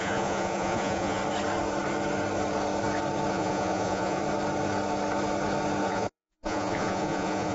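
SMEG stand mixer's motor running with a steady hum as its beater works cake batter, cutting out to silence briefly about six seconds in.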